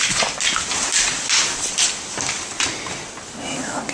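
Irregular clicks and light knocks, several in the first couple of seconds and thinning out later, from a wire dog crate and a puppy moving about inside it as a hand reaches in.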